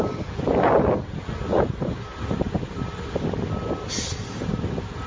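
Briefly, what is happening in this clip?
Heavy construction vehicle's diesel engine running.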